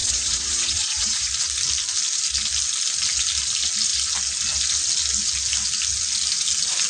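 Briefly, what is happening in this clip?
Onions and tomatoes sizzling in hot oil in a metal wok, a steady high hiss.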